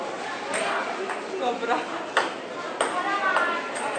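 Table tennis ball clicking off paddles and the table during a casual rally: about six sharp ticks at uneven intervals, over voices chattering in the background.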